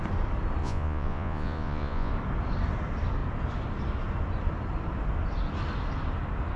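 Outdoor city ambience: a steady low rumble of distant traffic, with faint high chirps and a single sharp click about half a second in.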